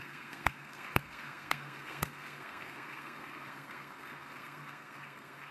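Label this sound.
applause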